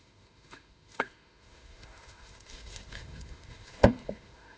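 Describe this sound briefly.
Meat cleaver knocking through tandoor-roasted beef ribs onto a wooden cutting board.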